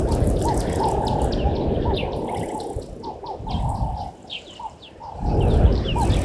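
Birds chirping and calling, with many short falling chirps and some lower curved calls, over a steady low rumble that drops away briefly about four and a half seconds in.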